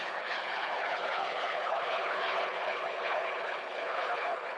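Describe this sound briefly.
Piston engine and propeller of a low-wing light aircraft at full power on take-off and climb-out.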